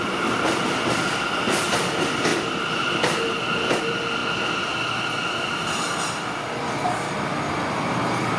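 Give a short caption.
R179 subway train pulling into an elevated station: a steady rumble with wheels clicking over the rail joints.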